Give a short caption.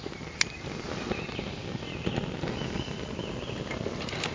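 Kindling catching fire in a small folding steel camp stove, lit from a gel fire starter on a stick: a soft rush of flame that grows steadily louder.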